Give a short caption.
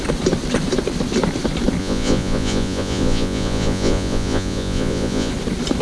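Shetland pony's hooves clip-clopping on tarmac, with the harness cart's wheels rumbling over the road and its frame and fittings rattling.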